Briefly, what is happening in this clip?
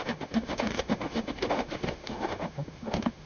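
Pot of water with scallions, onion, garlic and bay leaves at a rolling boil.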